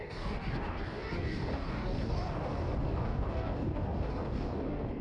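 Wind buffeting the microphone of a camera on a Stark Varg electric dirt bike ridden at speed over a dirt track. A faint whine rises and falls beneath the wind noise.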